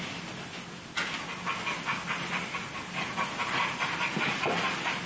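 A pit bull panting quickly and evenly, several breaths a second, faint, starting about half a second in.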